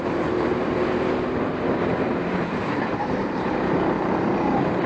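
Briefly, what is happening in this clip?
Racing go-kart's motor running hard round an indoor track, heard from on board the kart, its note rising and falling as the kart brakes for corners and accelerates out of them.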